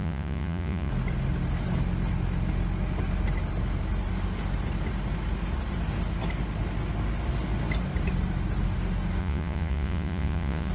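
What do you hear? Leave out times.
Scania OmniCity double-decker bus driving, heard from inside the passenger saloon: a steady diesel engine drone and road noise, with the engine note shifting a few times and occasional light rattles from the body.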